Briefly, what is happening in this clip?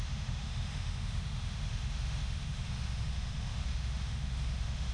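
Steady, loud low rumble of a ferry under way, its engines and propellers churning a wake at the stern, mixed with wind buffeting the microphone.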